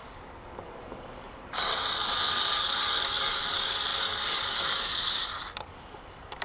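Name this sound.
electric screwdriver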